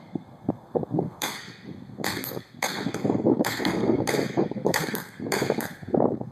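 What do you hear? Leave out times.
Airsoft pistol firing BBs, about two dozen sharp cracks in irregular runs of two to four shots fired in quick succession, with short pauses between runs.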